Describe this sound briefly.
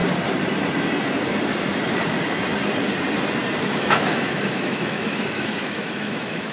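A freight train's autorack cars roll past, steel wheels rumbling and rushing on the rail.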